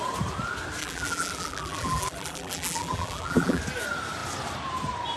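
A siren wailing in two slow rise-and-fall cycles, each climbing and then sliding back down over about three seconds. Low thumps sound now and then beneath it.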